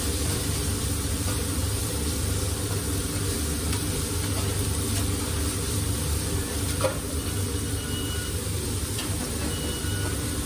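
Steady low rumble of commercial kitchen equipment, with faint sizzling as raw meat patties and chicken breasts cook on a flat-top griddle. A single light knock comes about seven seconds in.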